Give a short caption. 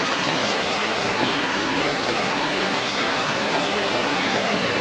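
A stream rushing over rocks and small cascades: a steady, even rush of water.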